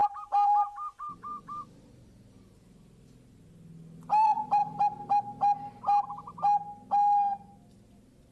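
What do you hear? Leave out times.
Bangkok-type zebra dove (perkutut bangkok) cooing.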